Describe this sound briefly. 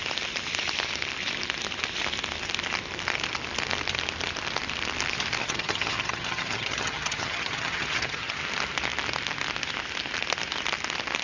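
Steady rain: a dense patter of drops falling close by.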